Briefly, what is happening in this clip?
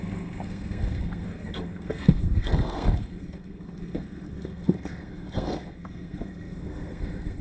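A boat motor's steady low hum, with water and wind noise against a small boat and a few light knocks.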